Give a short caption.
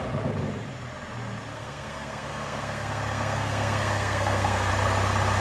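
BMW M440i's B58 turbocharged straight-six, breathing through an Akrapovič four-pipe exhaust with HJS downpipe and Eventuri intake, revved stationary in about ten quick blips, each a sharp rise and fall in pitch.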